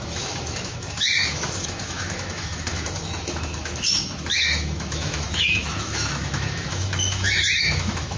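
Cockatiel chick in a nest box making short high chirps, about six spread out, which the breeder takes for a chick being fed by a parent inside the box.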